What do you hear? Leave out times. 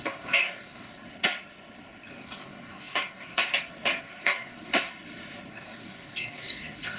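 Steel bars and pipes knocking against the trailer's steel ramp sections.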